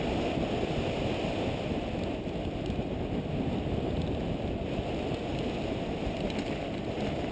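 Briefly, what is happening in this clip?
Wind buffeting the microphone of a GoPro action camera on a mountain bike riding fast downhill, mixed with the rumble and rattle of the tyres and bike over a dirt forest track. The noise is loud and steady throughout.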